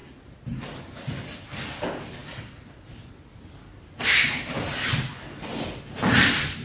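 Soft swishing of bare feet sliding on judo tatami and rustling judogi cloth as two judoka grip and step. It is very faint at first, and a few louder swishes come in the second half.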